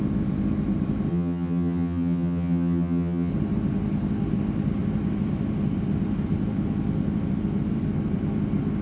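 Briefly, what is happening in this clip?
Steady low drone of a passenger and vehicle ferry's engine, heard on board.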